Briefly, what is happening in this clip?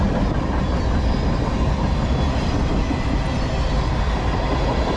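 Mostly empty freight cars of a long manifest train, tank cars and boxcars, rolling past close by: a steady, loud rumble and rattle of steel wheels on the rails, with faint ringing tones above it.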